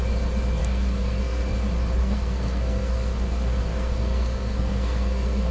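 Steady low background hum with a faint hiss, unchanging throughout.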